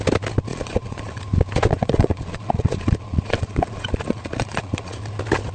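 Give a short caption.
Rapid, irregular knocking and tapping of hand tools at work in building demolition, over a steady low hum.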